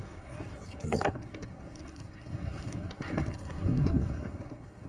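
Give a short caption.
Wind on the microphone and a low rumble aboard a small wooden fishing boat.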